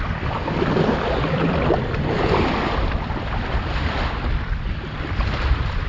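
Wind buffeting the microphone with a choppy low rumble, over small waves lapping at a sandy shore.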